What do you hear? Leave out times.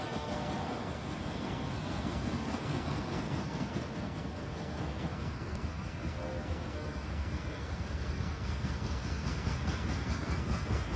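Freight train rolling past.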